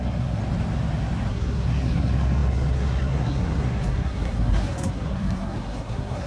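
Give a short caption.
Single-deck bus engine droning under way, heard from inside the passenger cabin over road noise. Its low pitch shifts a few times as the bus changes speed, with occasional brief rattles.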